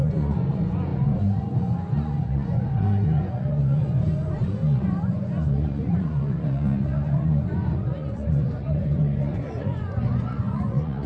Parade - Parade 2010
Impression of the Parade, a anual 10 day theatre festival.
Zoom H2 recorder
The Hague, The Netherlands